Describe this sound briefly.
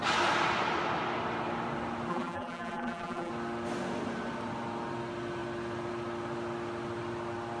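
Hydraulic power unit of a scrap metal baler running with a steady hum.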